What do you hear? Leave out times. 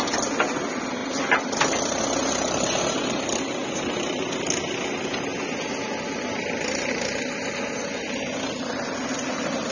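Diesel engines of a JCB 3DX backhoe loader and Mahindra tractors running steadily under load as soil is loaded and the laden trolleys are pulled away.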